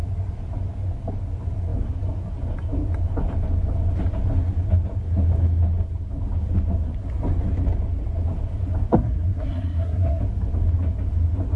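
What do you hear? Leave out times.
Passenger train carriage in motion, heard from inside: a steady low rumble from the wheels and running gear, with scattered clicks and knocks and a faint steady hum above it.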